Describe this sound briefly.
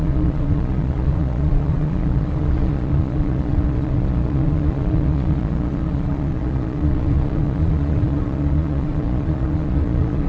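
Boat's outboard motor running at a steady speed with the boat under way, a constant drone with a steady hum over low rumble.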